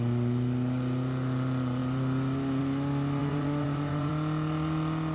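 Off-road 4x4's engine revving hard and held at high revs, its pitch climbing slowly and steadily.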